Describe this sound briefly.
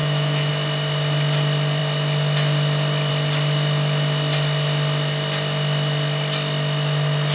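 A faint, steady low hum with thin, higher steady tones above it, and a few faint ticks scattered irregularly through it.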